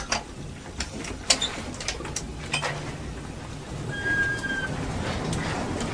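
Scattered light clicks and clinks of kitchen objects and hanging utensils rattling as a house shakes in an earthquake, thickest in the first three seconds. A short, thin high tone sounds about four seconds in.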